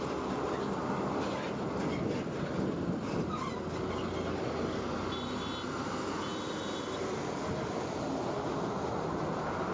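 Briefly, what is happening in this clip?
Heavily loaded diesel lorries driving past one after another, with steady engine rumble and tyre noise on the road.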